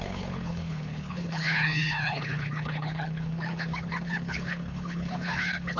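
ATV engine running steadily, its pitch dropping a little about half a second in, with several people laughing and shrieking over it, loudest about one and a half seconds in.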